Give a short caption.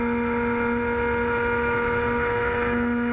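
Radio-controlled model airplane's motor and propeller running at a steady cruising throttle: a steady whine holding one pitch, with wind rushing over the onboard camera.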